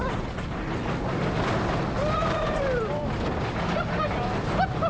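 Rush of wind on the microphone and the rumble of a spinning roller coaster car running along its steel track. A rider's voice calls out once about two seconds in, rising then falling in pitch.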